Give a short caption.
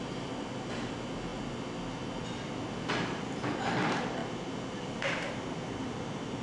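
Eggs being cracked and their shells tapped against a bowl while the yolks are separated: a few sharp knocks and cracks.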